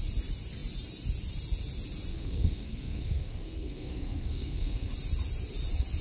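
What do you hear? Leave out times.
Steady high-pitched chorus of insects droning in the garden trees.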